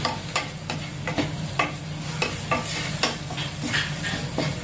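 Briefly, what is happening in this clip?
Wooden spatula stirring and scraping sliced onions, green chillies and spice powders around a non-stick pan.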